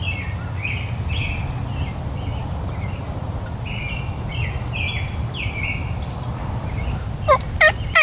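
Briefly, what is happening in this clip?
Wild turkey calling.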